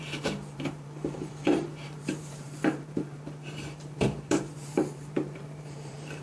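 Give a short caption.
Mora Companion carbon-steel knife with a Scandinavian grind shaving curls off a pine block.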